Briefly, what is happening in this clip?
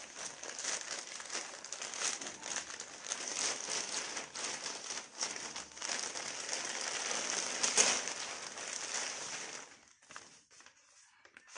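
Plastic courier mailer and clear polythene wrapping crinkling and crackling as hands cut and pull the bag open and draw out the packed backdrop cloth.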